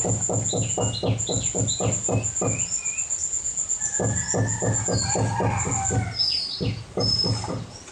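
Birds calling and chirping over an even run of low pulses, about four a second, and a thin, fast-pulsing high tone; the sounds fade near the end.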